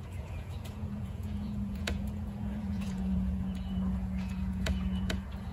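A steady low hum with a few faint, sharp clicks and a couple of brief faint high chirps.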